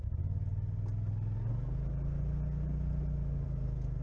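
Side-by-side UTV engine running under throttle while driving a dirt trail. The engine note rises about two seconds in and then holds steady.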